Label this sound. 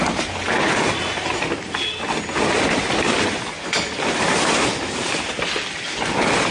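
tarpaulin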